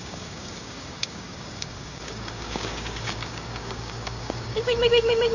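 A puppy whining: one held, fairly high note about a second long near the end, after a few faint clicks.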